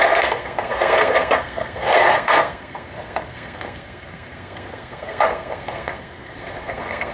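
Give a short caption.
Plastic toy car being handled and pushed about by a toddler: irregular plastic clicks and rattles.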